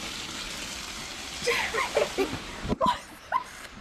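Hot vegetable oil sizzling and spattering loudly as silkworm pupae go into the pan and the oil flares up into flames. From about halfway, startled cries, with a sharp knock about three seconds in.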